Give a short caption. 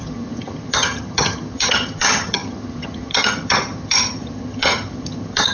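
Metal spoon clinking and scraping against a small glass bowl while diced raw salmon is stirred in sauce.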